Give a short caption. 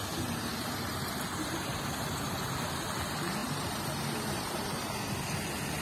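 Large tiered park fountain, its many jets splashing into the wide basin: a steady rush of falling water.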